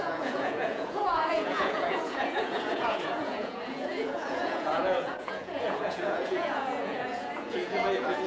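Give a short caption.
Indistinct chatter of a group of people talking at once in a large room.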